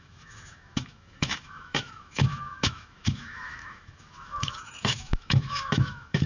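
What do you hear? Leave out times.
A coconut being husked by hand with a ribbed iron bar: irregular sharp knocks and cracks as the bar strikes and pries the husk, and the rasp of fibres being torn away. Birds call repeatedly in the background.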